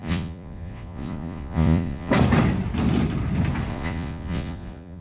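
Golf cart driving up metal loading ramps onto a truck rack, its motor running under a string of clanks and rattles from the ramps under its wheels, the loudest clank about two seconds in.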